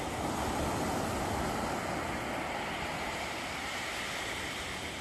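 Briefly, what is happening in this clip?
Small ocean waves breaking and washing up a sandy beach.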